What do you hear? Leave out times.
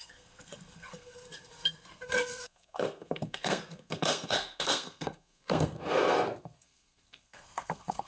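Kitchen handling sounds: glass and plastic food containers and lids knocked and set down on a countertop, food tipped into a plastic tub, and a plastic punnet crinkling.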